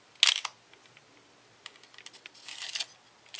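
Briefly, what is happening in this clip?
Pentax ME 35 mm film camera being loaded by hand: soft rustling and scraping of the film cassette and leader, with sharp clicks and snaps of the camera's mechanism scattered through.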